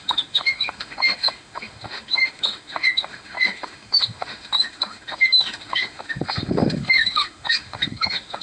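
A pony's hoofbeats on an asphalt lane as it pulls a two-wheeled gig, an even clopping about three to four times a second, with small high-pitched squeaks and ticks from the harness and cart. About six seconds in comes a louder, lower sound lasting about a second.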